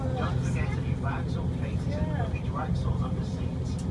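Steady low rumble inside the carriage of a TransPennine Express diesel train as it runs slowly into a station, with a voice talking over it.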